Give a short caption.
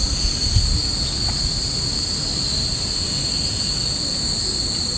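Cicadas buzzing in a steady, high, continuous drone from the trees.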